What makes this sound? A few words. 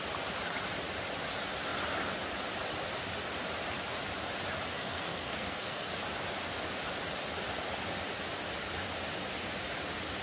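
stream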